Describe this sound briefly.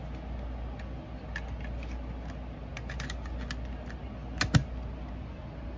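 Scattered plastic clicks and taps from handling a Sony MZ-R91 MiniDisc recorder and setting it into its battery case.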